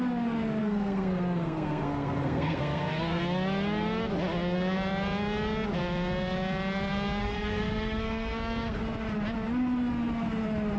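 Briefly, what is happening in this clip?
Honda MB100 two-stroke single-cylinder race engine, with a 28mm Mikuni roundslide carb and a home-made expansion pipe, running hard. Its pitch climbs and falls over and over as it is revved out, shifted and throttled off, with several sudden dips.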